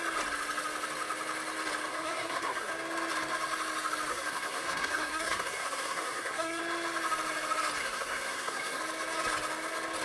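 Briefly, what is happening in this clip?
Electric hand mixer running steadily, its beaters whisking thick chocolate cake batter; the motor's hum wavers slightly in pitch now and then.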